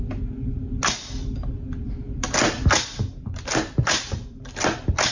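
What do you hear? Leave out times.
A .350 Legend AR-15's action being cycled by hand, live rounds feeding from the magazine, chambering and ejecting one after another.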